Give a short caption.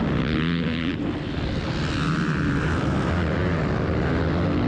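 Motocross bike engines racing close by, the nearest one revving up and dropping back over and over as the throttle opens and closes.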